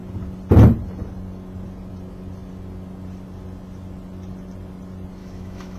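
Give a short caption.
Steady low hum with several even overtones, under faint rustling of a cloth and a plastic bag of polishing powder being handled.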